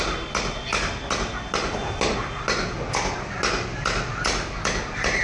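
Heavy butcher's knife chopping chicken pieces on a round wooden chopping block, in a steady rhythm of about two to three sharp chops a second.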